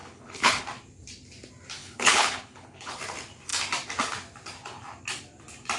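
A plastic toy dump truck and its clear plastic wrapping being handled, making irregular short knocks and crinkles about once or twice a second.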